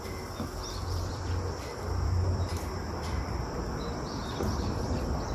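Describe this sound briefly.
Insects trilling steadily at a high pitch.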